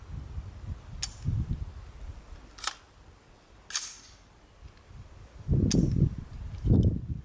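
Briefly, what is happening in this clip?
AR-15 rifle fired in single shots.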